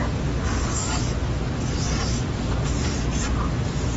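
Felt-tip marker writing on a paper flip chart: about four short, faint strokes, roughly one a second, as digits are written out.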